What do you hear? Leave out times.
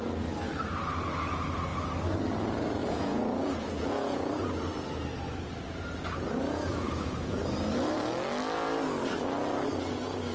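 1972 Chevrolet K5 Blazer autocross truck's engine revving up and dropping back again and again as it runs the cone course. Its tyres squeal several times in the turns.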